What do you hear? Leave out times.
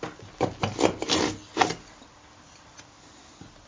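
Cylinder barrel of a Kawasaki KF100 engine being worked loose and lifted off its studs by hand.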